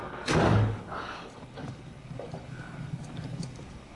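A door shutting with one loud thud about half a second in, followed by a faint low rumble.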